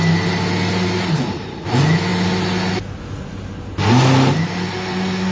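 Electric countertop blender running, blending boiled mung beans with pandan-leaf water into a smooth purée. The motor note dips and climbs back up to speed twice, about 1.5 and 3.5 seconds in, then slows near the end.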